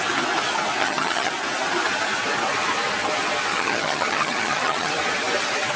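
Stream and small waterfall rushing steadily, an unbroken even wash of water noise.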